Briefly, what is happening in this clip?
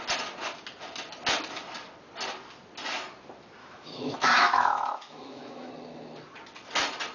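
A trapped mother raccoon growling and snarling in repeated loud bursts, two of them falling in pitch, while the metal wire cage trap rattles and clicks.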